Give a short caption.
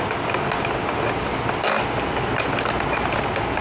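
Small plastic clicks from a cheap RC helicopter transmitter's trim switches and sticks being worked by hand, coming irregularly several times.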